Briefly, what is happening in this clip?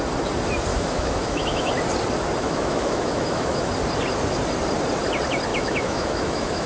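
Open-field ambience.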